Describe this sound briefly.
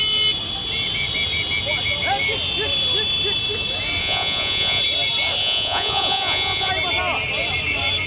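Horns of a motorcycle convoy sounding together: several steady high blaring tones with a rapid beeping horn among them, over the rumble of the motorcycles and people's shouting voices.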